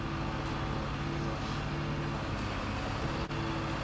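Volvo FE 320 lorry's diesel engine running at a steady speed, its note holding even throughout.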